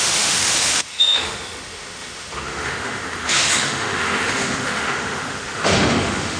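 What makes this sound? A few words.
water wheel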